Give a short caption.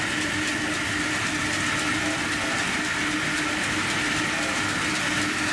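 Large circular sawmill blade spinning at speed without cutting: a steady mechanical whine over a hum, unchanging throughout.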